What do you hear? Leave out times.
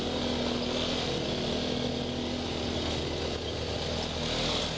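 ATV engine running at a steady cruising speed while riding a dirt trail, over an even rushing noise, with a few brief knocks from the ride.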